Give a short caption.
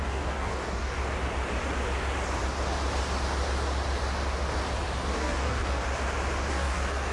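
Car ferry's propeller wash churning and rushing behind the stern as the ship pulls away from the dock, a steady loud wash of water over a low rumble.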